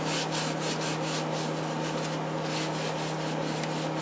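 Hands rubbing a paper towel briskly to dry themselves: a rhythmic, scratchy rustle of about four strokes a second, easing off near the end. Under it runs a steady low hum.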